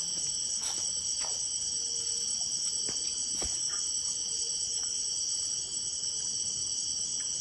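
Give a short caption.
Steady, high-pitched chorus of insects singing continuously at several pitches.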